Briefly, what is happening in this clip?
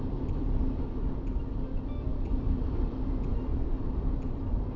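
Motorcycle engine running at a steady cruise, mixed with heavy wind noise on the microphone.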